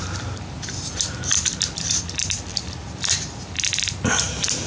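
Plastic parts of a Takara Tomy Masterpiece MP-17 Prowl transforming robot figure clicking and rattling in the hands as they are shifted and pressed to make a piece fit. The clicks are small and irregular, with a quick run of ticks about four seconds in.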